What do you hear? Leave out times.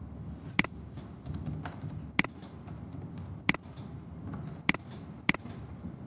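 Computer mouse clicks and keyboard key presses, about a dozen short sharp clicks at uneven intervals, bunched together early on and more spread out later.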